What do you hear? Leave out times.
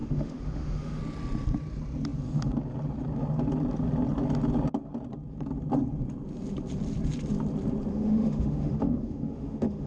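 Wind buffeting a bike-mounted action camera's microphone, with tyre rumble as a cyclocross bike is ridden fast over a dirt course. Scattered knocks and rattles come from the bike over bumps.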